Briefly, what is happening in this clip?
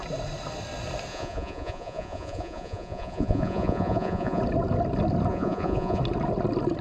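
Scuba regulator breathing underwater.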